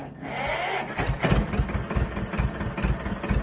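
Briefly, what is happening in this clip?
Small old tractor's engine being started.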